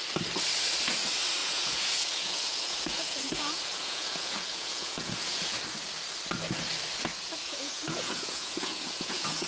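Shallots, lemongrass and chili paste sizzling in a large metal wok while a metal spatula stirs them, knocking and scraping against the pan about once a second.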